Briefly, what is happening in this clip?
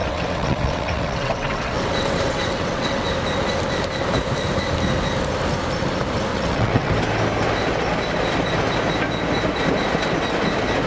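Heavy diesel machinery at work: a wheel loader's engine running under load.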